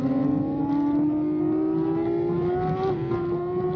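2016 BMW S1000RR inline-four racing engine at high revs, its pitch climbing steadily under acceleration, with a small step down in pitch about three seconds in before it climbs again.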